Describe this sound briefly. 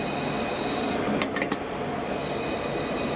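A Luas light-rail tram passing on ballasted track.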